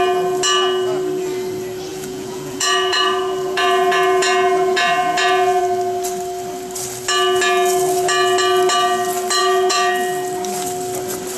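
A small metal bell struck in quick runs of several strokes, each run a few seconds apart, with its ringing tone carrying on steadily between the strokes.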